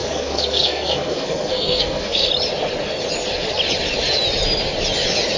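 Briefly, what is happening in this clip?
A dense chorus of many small birds chirping and twittering.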